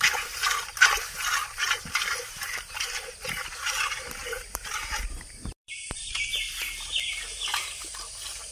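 Milk squirting by hand from a cow's teats into a plastic bucket, in rhythmic strokes a little over two a second. The sound breaks off for a moment about five and a half seconds in, then goes on more softly.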